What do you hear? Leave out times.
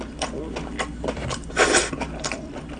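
Close-miked eating of a Subway flatbread sandwich: bites into the soft, chewy bread and chewing with many small wet mouth clicks and smacks.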